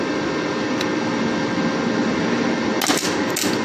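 A 120-volt wire-feed welder hums steadily as it runs. About three seconds in, the arc strikes twice in short crackling bursts as the welding wire touches a bolt on the cast-iron brake caliper. The arc does not hold, which the welder blames on a poor ground connection to the corroded caliper.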